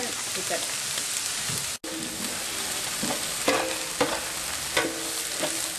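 Sliced onions, green chillies and curry leaves sizzling in hot oil in a large metal pot, a steady hiss. In the second half a ladle stirs and knocks against the pot several times, each stroke ringing briefly. The sound drops out for an instant about one and a half seconds in.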